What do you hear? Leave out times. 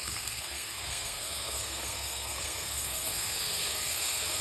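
Chopped mushrooms and onion sizzling in a non-stick pot as they fry and are stirred with a spatula, a steady sizzle.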